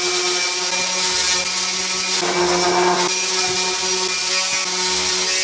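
DeWalt random orbital sander with 150-grit paper running at speed on a pine block: a steady motor hum, with a brief rougher, louder patch about two and a half seconds in.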